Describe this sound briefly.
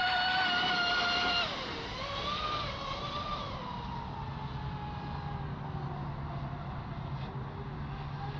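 TFL Zonda RC speedboat's electric motor whining at high pitch as the boat makes fast passes. The pitch jumps up when the throttle opens, bends up and down with each pass and with throttle changes, and drops several times.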